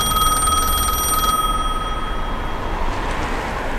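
A bell's ring fading out over about two seconds, the tail of a loud hit just before, over a faint low rumble.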